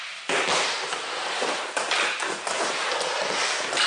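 Skateboard wheels rolling on a wooden ramp and the board grinding along the edge of a ledge. The noise starts suddenly about half a second in.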